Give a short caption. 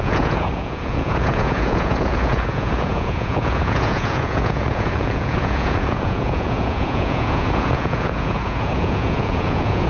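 Wind rushing over the microphone while riding at speed, over the steady drone of a 2015 Yamaha FJ-09's three-cylinder engine.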